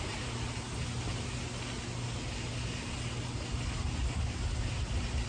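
Steady low outdoor rumble with a faint steady hum, the low rumbling growing stronger in the last couple of seconds.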